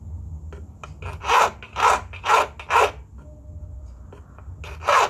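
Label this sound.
file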